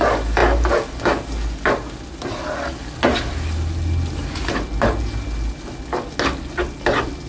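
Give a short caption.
A spatula stirring and scraping bacon, bell peppers, chipotle and cream through a nonstick frying pan over a low sizzle.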